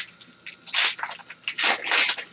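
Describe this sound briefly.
Foil wrapper of a hockey trading card pack crinkling as it is torn open and the cards are pulled out, in a string of short crackly rustles.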